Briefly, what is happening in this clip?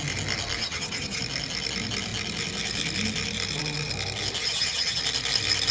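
Several chak-pur, the ridged metal sand funnels of Tibetan sand-mandala making, being rubbed with metal rods. The result is a fine, rapid, steady rasping, the vibration that makes the coloured sand trickle out onto the mandala.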